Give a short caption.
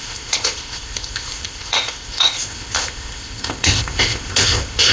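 Sliced onion and garlic sizzling in hot oil in a metal wok, with a spoon and spatula clacking and scraping against the pan and plate as the onion is tipped in and stirred. The clacks come thick for the first two-thirds.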